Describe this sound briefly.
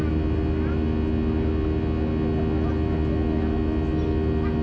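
Steady engine drone of a Boeing 737 heard from inside the passenger cabin as it climbs after take-off: a loud, even roar with a low hum and several steady tones running through it.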